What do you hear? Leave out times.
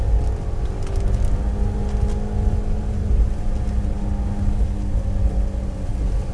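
Car engine running with a heavy low road rumble, heard from inside the cabin while driving on a wet road.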